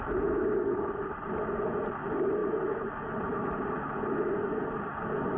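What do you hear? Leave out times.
Steady, muffled underwater rushing noise picked up by a camera held under water, with small irregular swells and dips.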